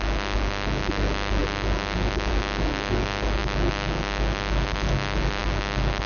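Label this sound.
electrical buzz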